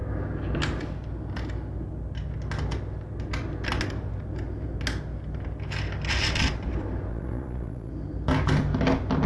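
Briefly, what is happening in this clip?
Sped-up clicks and taps of small parts being handled: screws, nuts and 3D-printed feet being fitted to a plastic utility box.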